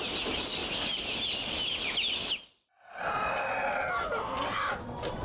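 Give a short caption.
A large flock of day-old chicks peeping.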